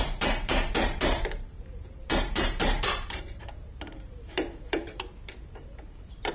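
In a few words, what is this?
hammer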